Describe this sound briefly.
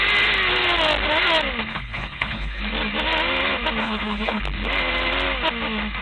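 Formula SAE race car engine heard onboard while driving.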